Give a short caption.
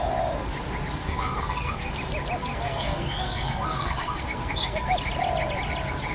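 Wild birds calling together.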